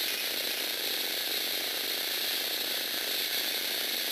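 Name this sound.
shake table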